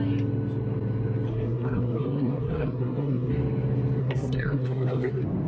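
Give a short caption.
Steady low drone of a jet airliner's engines heard inside the passenger cabin.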